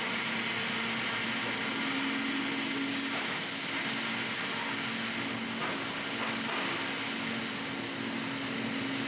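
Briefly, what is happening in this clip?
Oxy-acetylene cutting torch hissing steadily as its flame heats and cuts through steel sheet, with a few sharp clicks and a steady low hum underneath.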